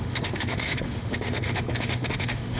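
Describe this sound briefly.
Fine-point felt-tip marker scratching across paper card stock in quick, short strokes while handwriting a note.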